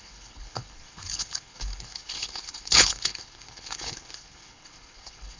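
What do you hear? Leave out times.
Baseball cards handled and shuffled close to the microphone.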